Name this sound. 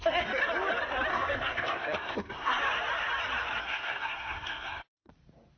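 laughter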